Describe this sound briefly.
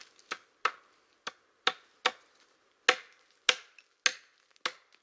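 Hatchet chopping into the base of a thin standing tree.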